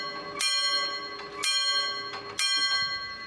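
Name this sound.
crossing bell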